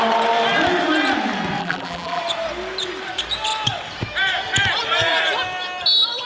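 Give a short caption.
Basketball game sounds.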